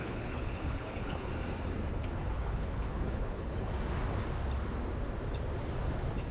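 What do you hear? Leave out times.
City street traffic noise heard from a moving bicycle, with a steady low rumble of wind on the action camera's microphone.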